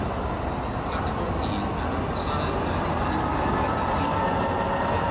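Freight train of covered steel-coil wagons rolling past: a steady rumble of wheels on the rails, growing a little louder near the end.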